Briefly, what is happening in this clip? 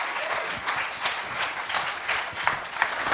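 Audience applauding in a hall, a dense patter of hand claps.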